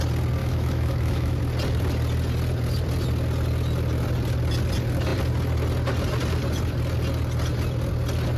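Mahindra tractor's diesel engine running steadily, heard close from the driver's seat, with irregular clicks and rattles over the low engine drone.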